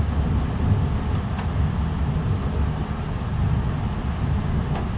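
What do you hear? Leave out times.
Rain falling steadily during a thunderstorm, with a deep, slowly fading rumble of thunder underneath.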